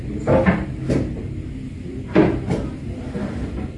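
A few short, light knocks and clatters of porcelain teacups being handled and turned over, the loudest about two and a half seconds in.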